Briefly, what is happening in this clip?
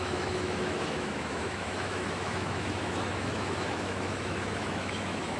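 Freight cars of a slow-moving mixed freight train rolling steadily past, a continuous even rolling noise of wheels on rail with no distinct clicks or knocks.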